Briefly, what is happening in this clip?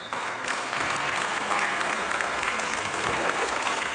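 Spectators applauding in a sports hall.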